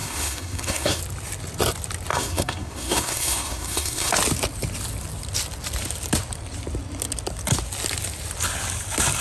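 A knife blade carving and chipping into a dry, weathered log, with light scraping. Sharp, irregular knocks and cracks come roughly once a second, the loudest about halfway through.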